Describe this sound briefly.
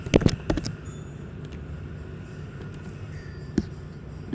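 Typing on a laptop keyboard: scattered key clicks.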